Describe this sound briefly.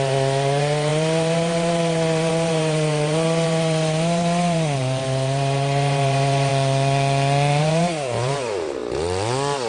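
Farmertec Holzfforma G660 two-stroke chainsaw at full throttle, its 36-inch bar buried in a cut through a dry hardwood log, the engine note sagging briefly a few times under the load.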